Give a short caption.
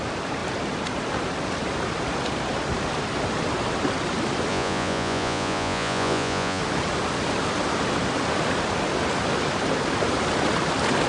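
Shallow river running steadily over a rocky bed.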